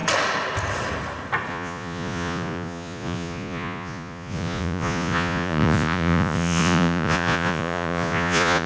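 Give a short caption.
Hockey skate blades scraping and carving on ice, with several sharp thuds and knocks scattered through, from pucks, sticks and pads striking.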